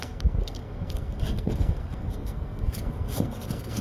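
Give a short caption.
A knife blade scraping and cutting at filament-reinforced packing tape on a cardboard package, making irregular scratches and sharp clicks.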